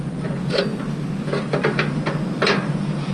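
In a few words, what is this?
heater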